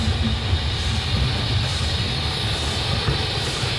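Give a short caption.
Steam locomotive No. 92203 Black Prince, a BR Standard Class 9F 2-10-0, hissing steam.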